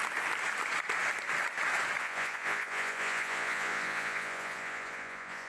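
Audience applauding, dense clapping that slowly dies away toward the end.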